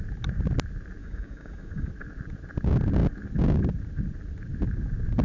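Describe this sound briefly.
Wind buffeting the camera microphone over the rumble and rattle of a bicycle's knobbly tyres rolling on loose gravel and stones.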